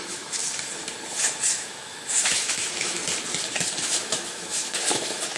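A deck of playing cards being spread and pushed through by hand: soft sliding of card stock with light clicks and snaps as the cards catch. There is a louder snap about one and a half seconds in and a run of quick clicks near the end.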